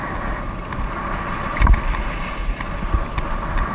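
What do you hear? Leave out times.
GT Peace 9'r steel hardtail mountain bike rolling down dry dirt singletrack: tyre noise and a constant rattle of the bike, with several sharp knocks as it hits bumps.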